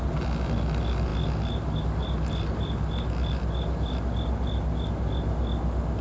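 An insect chirping in an even series of short, high notes, about three a second, starting about half a second in and stopping near the end, over a steady low rumble.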